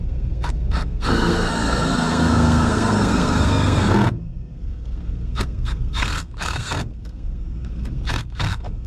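Cordless drill-driver running steadily for about three seconds, driving a screw to mount a transformer, followed by scattered knocks and clicks from handling the tool and parts, over a steady low rumble.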